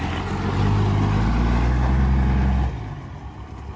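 12-valve 5.9 Cummins turbo diesel running with a steady low drone. It drops off sharply about three seconds in.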